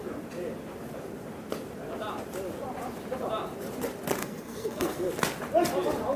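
Shouts and calls from ringside voices echoing in a hall, getting louder through the second half, over sharp smacks of boxing gloves landing during an exchange of punches.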